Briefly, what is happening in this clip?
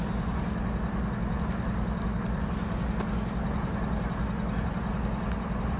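Diesel locomotive running steadily with a low rumble.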